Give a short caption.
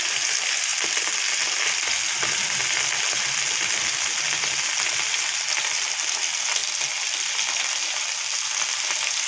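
Pollock pieces frying in a grill pan: a steady sizzle with fine crackles, the fish browning to a golden crust.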